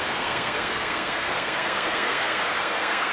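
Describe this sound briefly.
Steady hiss of steam from a standing A4 Pacific steam locomotive.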